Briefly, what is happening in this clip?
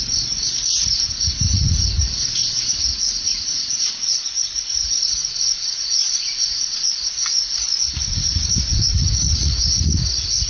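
Steady high trilling of insects in the grass, like a cricket chorus.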